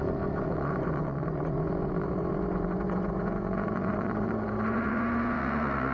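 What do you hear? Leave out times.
Motorcycle engine running on the move over a steady rush of wind.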